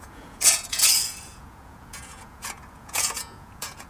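Thin stainless steel plates of an Emberlit wood stove clinking and scraping against each other as they are slotted together by hand: a series of light metallic clicks, with a louder clink and a short scraping rattle about a second in.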